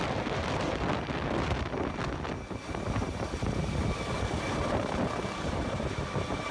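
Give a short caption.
Air ambulance helicopter taking off and climbing away overhead: loud rotor noise with a steady high turbine whine, gradually fading as it departs.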